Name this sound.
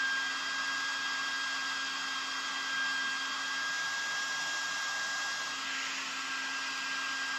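hair dryer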